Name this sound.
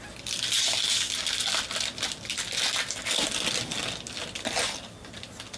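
card pack wrapper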